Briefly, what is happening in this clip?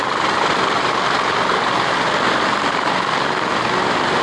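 Cessna 152 light aircraft's engine and propeller running steadily as it taxis, heard as a constant rushing drone that holds the same level throughout.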